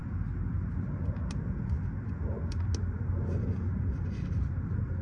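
Steady low background rumble, with a few light clicks and taps around one and a half and two and a half seconds in as a small electrical part is handled and wiped with a cloth.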